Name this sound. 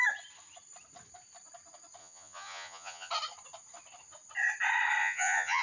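junglefowl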